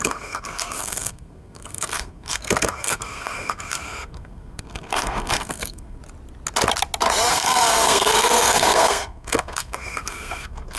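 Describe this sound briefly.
Vintage camera mechanisms being worked: a series of sharp shutter and lever clicks.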